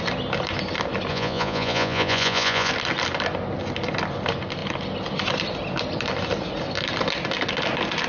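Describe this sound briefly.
Kitchen sounds of mixing batter in a plastic bowl.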